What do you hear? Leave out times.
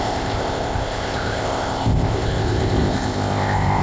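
Corded ERBAUER ERS1100 reciprocating saw running under load.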